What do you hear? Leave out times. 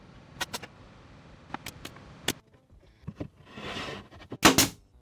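Pneumatic nail gun firing into a plywood cabinet.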